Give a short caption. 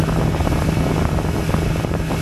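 Motorboat engine running at a steady cruising speed, a constant low hum, with wind buffeting the microphone.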